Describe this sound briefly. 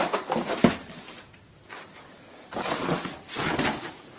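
Cardboard boxes and cloth being handled and shifted, in irregular bursts of rustling and scraping.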